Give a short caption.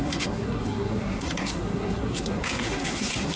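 Steady low hum inside a vehicle's cabin, with scattered small clicks and crackles from chewing and from handling food in paper wrappers and foam takeout containers.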